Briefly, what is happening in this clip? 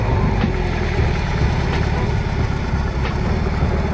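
BMW R18 Transcontinental's 1,802 cc boxer twin under way.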